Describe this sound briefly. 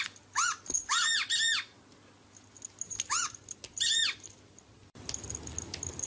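Short, high squeaks from a cat game on a tablet as the cat paws the screen. Each squeak rises and falls the same way, and they come in quick runs.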